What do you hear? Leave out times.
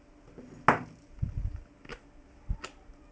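Hard plastic clicks and knocks as a phone is handled and fitted into a plastic housing cut from a broken blender part. There are about five sharp clicks.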